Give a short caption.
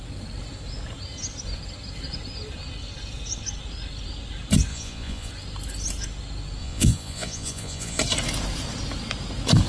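A hoe chopping into garden soil.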